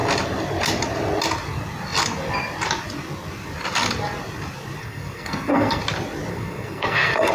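Irregular light metal clicks and scrapes as a rusted coil spring is twisted off a top-loading washing machine's suspension rod by hand, with a quicker run of clicks near the end as it comes loose.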